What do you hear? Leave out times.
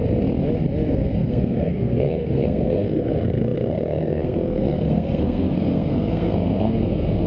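Motocross bike engine heard up close from the rider's own camera mount, running hard with the revs rising and falling continually as the throttle is worked through the corners and straights.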